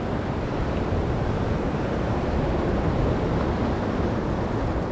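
Steady rush of sea surf with wind buffeting the microphone.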